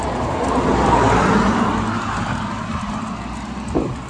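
A car passing on the road, its tyre and engine noise swelling to its loudest about one and a half seconds in and then fading. A short, sharp knock comes near the end.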